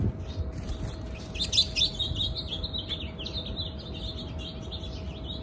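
Songbird chirping: a quick, continuing run of short high notes starting a couple of seconds in, preceded by a sharp click at the start.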